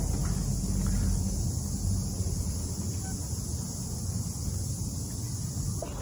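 Steady, high-pitched shrill of an insect chorus in the forest canopy, with a low rumble beneath and a few faint knocks from walking on the suspended walkway.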